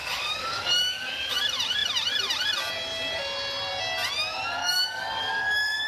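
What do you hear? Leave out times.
Emergency vehicle sirens sounding loudly, with slow rising wails.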